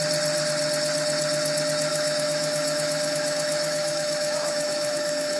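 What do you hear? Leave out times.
Lathe spinning a wooden workpiece while a cutting tool peels chips off it: a steady whine with a loud cutting hiss.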